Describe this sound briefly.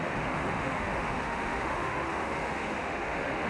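Hurricane Katrina's eyewall wind blowing at full force, a loud, steady rush of noise with no letup; the eyewall was gusting close to 130 mph.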